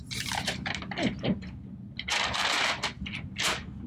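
Paper rustling as sheets are handled and shuffled, in several short crinkly bursts with a longer, louder stretch near the middle.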